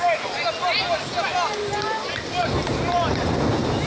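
Distant shouts and calls from players and spectators at an outdoor football match, many short calls one after another, with wind rumbling on the microphone, stronger in the second half.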